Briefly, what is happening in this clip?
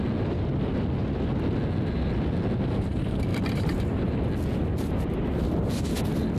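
Wind buffeting the microphone of a camera riding an open chairlift: a loud, steady, gusting rumble.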